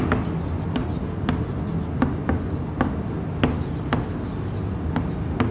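Chalk writing on a chalkboard: sharp, irregular taps and ticks of the chalk striking the board as the letters are formed, roughly two a second.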